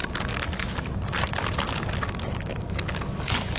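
Plastic groundbait bag crinkling and rustling as it is handled, a run of small irregular crackles, over a low steady rumble.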